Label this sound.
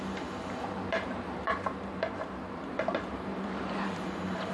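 pan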